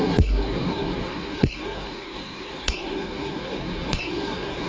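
Tattoo-removal laser firing single pulses into the skin: four sharp snaps at an even pace of about one every 1.25 seconds, several with a brief high beep after them, over the machine's steady low hum.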